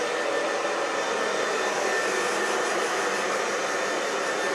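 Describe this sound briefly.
Handheld hair dryer blowing steadily: an even rush of air with a thin steady whine running through it.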